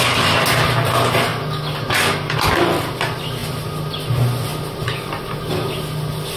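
Hand-cleaning a ceramic toilet: a sponge and cloth rubbed over the bowl, seat and lid, with a few sharp knocks in the first three seconds, then softer wiping. A faint steady low hum runs underneath.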